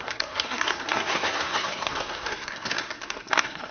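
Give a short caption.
Dry pasta rattling and pattering out of its crinkling plastic bag into a cooking pot.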